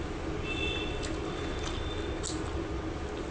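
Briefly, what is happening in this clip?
Wet squishing of rice and curry gravy being mixed and squeezed by hand and eaten in big mouthfuls.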